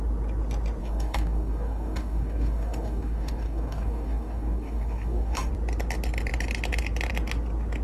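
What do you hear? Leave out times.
A hobby-knife blade scraping and shaving the styrene plastic of a model car body, in three short bursts of scratching with faint ticks between.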